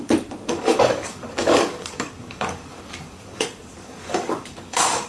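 A clear plastic egg storage box being opened and its egg trays lifted out: a string of light plastic clicks, clatters and rustles, with a sharper click about four and a half seconds in.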